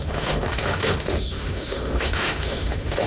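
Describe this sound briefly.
Crinkling and rustling of gift packaging being handled and opened, in scattered short crackles.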